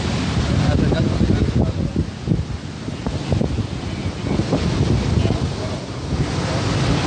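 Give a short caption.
Wind buffeting the microphone in gusts over the steady wash of beach surf, with indistinct voices underneath.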